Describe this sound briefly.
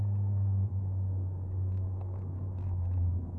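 Mazda MX-5 NC's 2.0-litre four-cylinder engine with an aftermarket exhaust, heard from inside the cabin while driven hard on track. It is loud.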